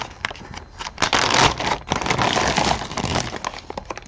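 A bag of jewelry being handled and opened: crinkling with many small clicks, loudest a little over a second in.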